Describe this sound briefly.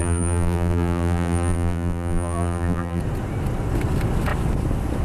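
Police cars and SUVs driving slowly past in a line, their engines and tyres giving a steady traffic rumble.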